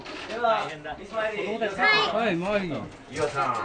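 Several people's voices in a small room: indistinct talk and exclamations, with a high wavering voice about one and a half seconds in.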